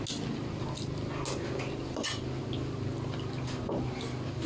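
Eating sounds: chewing with soft wet mouth noises, and three light clicks of a metal spoon against a bowl, over a steady low hum.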